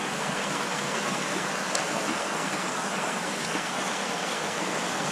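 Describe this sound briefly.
Small, shallow stream running steadily over a stony bed, an even rushing of water.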